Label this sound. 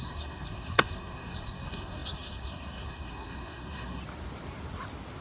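bird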